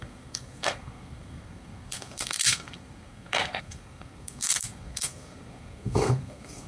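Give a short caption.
Thin resin support pillars on a freshly printed resin tank-track sheet being snapped and crumbled off by hand: sharp crackling in short bursts, a dozen or so.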